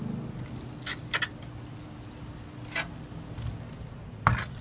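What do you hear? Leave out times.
A hand trowel scraping and tapping on a counter top spread with flooring adhesive, in short irregular strokes.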